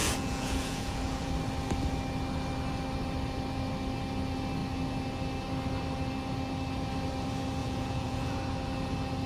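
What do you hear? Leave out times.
Steady room tone: an even electrical hum with a few constant tones over a hiss, like an appliance running in a quiet bedroom.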